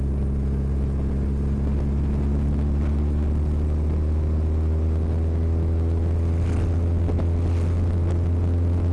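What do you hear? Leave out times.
Yamaha FJR1300's inline-four engine running steadily under way.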